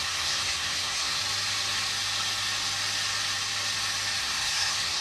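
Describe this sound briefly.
High-pressure booster pump, a stainless-steel jet pump on an electric motor, running steadily: a constant motor hum under an even hiss, not too noisy.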